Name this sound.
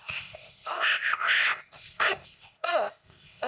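child crying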